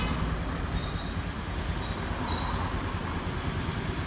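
First-generation Honda Vision scooter's fuel-injected single-cylinder engine idling steadily, a low even rumble.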